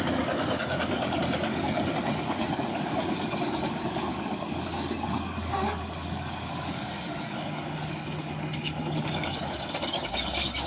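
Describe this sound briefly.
Heavy earthmoving machinery running steadily: the diesel engine of a LiuGong B160C crawler bulldozer pushing soil, along with another machine close by.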